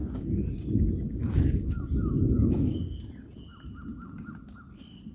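Footsteps scrambling over loose stones and dry pine needles on a steep slope, crunching and scraping, dying down about halfway through. Small birds chirp and whistle repeatedly throughout, with a quick run of short chirps in the middle.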